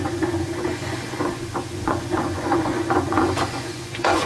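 Marble lazy-susan turntable being turned by hand: a faint steady hum from its bearing with light irregular ticking and scraping. About four seconds in comes a single sharp knock as a blister-packed figure box is lifted off it.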